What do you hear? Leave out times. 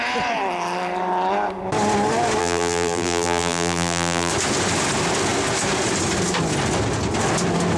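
BMW M3 rally car engine revving hard with rising and falling pitch through gear changes, first heard from the roadside.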